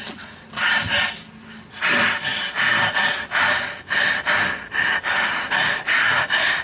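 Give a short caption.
A woman's ragged, labored breathing: quick, uneven gasping breaths in and out, in pain and distress from serious injury.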